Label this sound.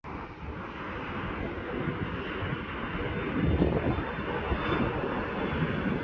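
jet engine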